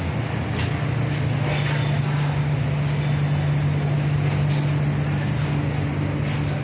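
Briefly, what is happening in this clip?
A steady low mechanical hum under a noisy background, with a few faint ticks.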